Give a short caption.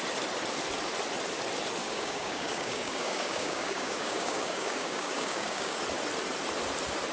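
Fast river water running over boulders in shallow rapids: a steady, even rush of water.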